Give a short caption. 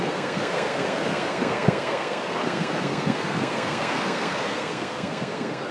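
Ocean surf breaking and washing up the beach, a steady rushing noise, with a few short knocks of wind buffeting the microphone.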